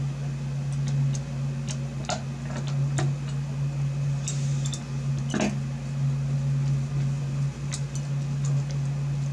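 Small screwdriver ticking and clicking on the spring screws as they are turned into the heatsink mount of an XFX RX 480 graphics card, scattered light clicks with a louder one about five and a half seconds in. A steady low hum runs underneath.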